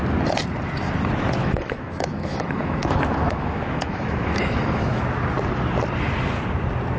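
Handling noise from a hand-held phone: rubbing and a series of sharp knocks and taps as the phone is moved about, the loudest knock a little over one and a half seconds in, over a steady low rumble.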